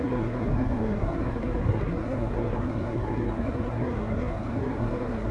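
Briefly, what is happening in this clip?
Alfa Romeo 156 driving at a steady speed, its engine and tyre noise heard from inside the cabin as an even rumble.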